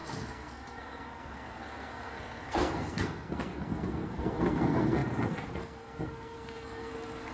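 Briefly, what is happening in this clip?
Garbage truck engine running, with several loud thumps and clanks.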